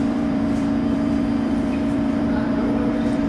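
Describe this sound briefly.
New York City subway train standing at the platform, giving a steady electrical hum made of two low tones close together and a fainter higher tone.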